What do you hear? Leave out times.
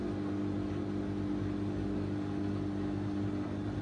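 Bosch front-loading washing machine running a wash with water in the drum: a steady motor hum over the churn of the drum.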